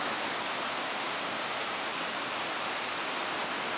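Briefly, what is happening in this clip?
Waterfall rushing steadily, water pouring down past old mill water wheels into a pool.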